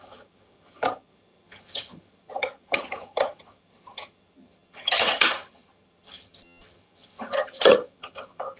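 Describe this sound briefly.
Metal parts clinking and knocking as they are handled and set down.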